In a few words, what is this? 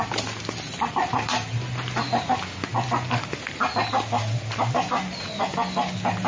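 chicken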